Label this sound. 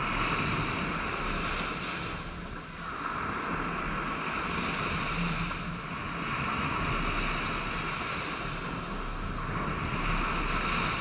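surf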